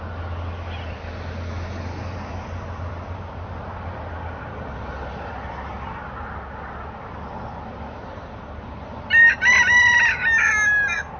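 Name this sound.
rooster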